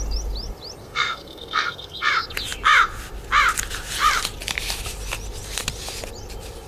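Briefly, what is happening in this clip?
Birds calling quietly.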